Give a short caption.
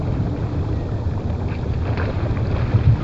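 Kayak under way on a river: a steady rush of water along the hull with some wind noise and a faint steady whine. The sound changes abruptly a few times where the footage is cut.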